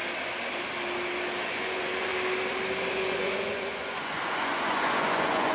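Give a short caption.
Airbus A321-211's CFM56 jet engines running at taxi power: a steady whine with a faint tone that slowly rises in pitch.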